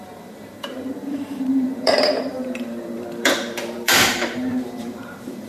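Kitchenware clattering: a glass oil jug and a nonstick frying pan with its spatula on a gas stove, making four sharp knocks and clinks, the loudest a little past the middle.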